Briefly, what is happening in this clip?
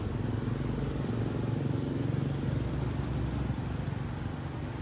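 Steady background hiss and hum.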